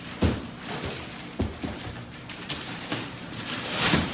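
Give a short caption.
Paper and tissue paper rustling and crinkling as a gift box is handled and unwrapped, with a few dull knocks of the boxes on a table.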